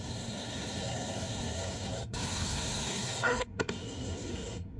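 Bosch cordless drill running as it drills a thin hole through a white drawer's side panel. It runs steadily for about two seconds, stops for a moment, then runs again. Near the end there is a brief rising whine from the motor, two sharp clicks, and a quieter stretch before it stops.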